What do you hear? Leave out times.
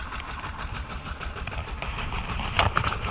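Boat engine running steadily at low trolling speed.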